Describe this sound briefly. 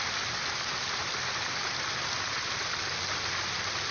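Small waterfall splashing steadily as a thin stream of water pours over the stone ledge of an old canal lock into a rocky pool.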